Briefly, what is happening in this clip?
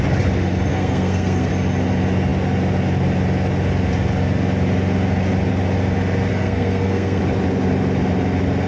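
Steady engine hum and road noise inside a moving car's cabin.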